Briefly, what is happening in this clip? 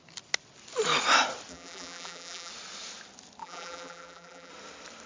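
Handling noises as a pike is clamped with a plastic lip-grip tool, lifted from the water and unhooked by hand.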